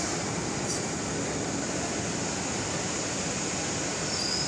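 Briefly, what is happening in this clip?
Trains running through the station: a heritage train led by a Metropolitan-Vickers electric locomotive, with a modern Underground train alongside. There is a steady rolling noise of wheels on rail.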